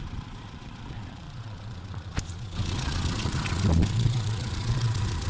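Toyota 4K four-cylinder engine idling steadily, getting louder about three seconds in, with a sharp click shortly before and a thump about a second later.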